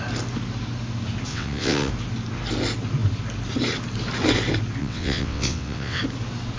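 Jjajangmyeon noodles being slurped and chewed up close, a string of short wet slurps about once a second over a steady low hum.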